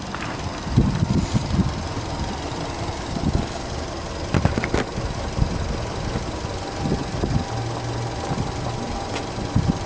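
Subaru Legacy 2.0GT's turbocharged EJ20 flat-four engine idling steadily, heard at the open engine bay.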